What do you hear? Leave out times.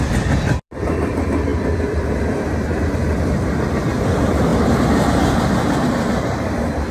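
Norfolk Southern freight train's cars rolling steadily past.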